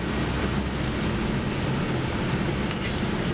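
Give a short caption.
Cabin noise of a Mercedes-Benz O500LE city bus under way: its 7.7-litre OM936LA six-cylinder diesel running steadily under road and body noise.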